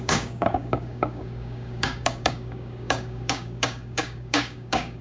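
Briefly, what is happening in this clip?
Hammer knocking a carriage bolt down into a countersunk hole in a wooden block: about fifteen sharp strikes at an uneven pace, some in quick pairs, each with a short metallic ring.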